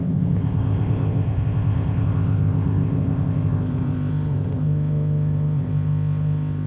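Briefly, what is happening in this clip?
A Dodge Viper 8.3-litre V10, heard from inside the cabin, pulling through the gears.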